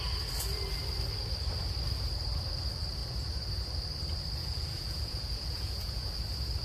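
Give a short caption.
Insects droning steadily in the forest, one unbroken high-pitched tone over a low rumble.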